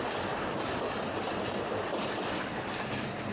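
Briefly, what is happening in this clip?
Alishan Forest Railway narrow-gauge train running, heard from on board: a steady rumble of wheels on rail with a thin, high wheel squeal coming and going.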